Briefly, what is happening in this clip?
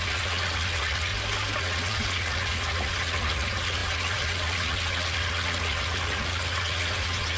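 Water trickling and pouring steadily into a koi pond, with a steady low hum underneath.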